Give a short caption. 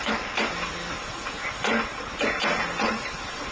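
Boxing gloves punching a heavy bag in quick combinations of two to five hits.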